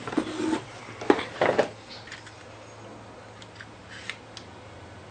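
Packing-material handling: short crinkles and clicks of paper, bubble wrap and a plastic tie as a scale model pump truck is lifted from its box, bunched about a half and one and a half seconds in, then only faint ticks.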